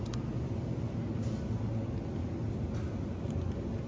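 Steady low rumble of supermarket background noise around the refrigerated display cases, with a couple of faint clicks.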